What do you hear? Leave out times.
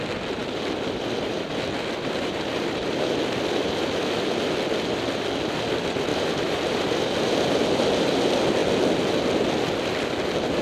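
Wind and road noise rushing over a bike-mounted camera's microphone at high speed on a road-bike descent.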